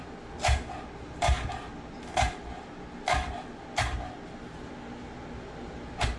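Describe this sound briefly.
Chef's knife chopping cilantro on a wooden cutting board.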